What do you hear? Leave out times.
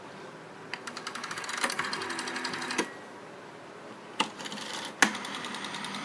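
Rotary telephone dials being dialed, digit after digit: each time.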